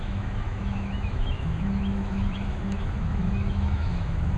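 Outdoor ambience: a steady low background noise with a low hum that comes and goes, and a few faint, short bird chirps scattered through it.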